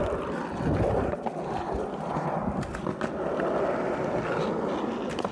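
Skateboard wheels rolling on concrete, with several sharp clacks as the board's nose and tail touch down while the rider does a revert into a nose manual and a manual.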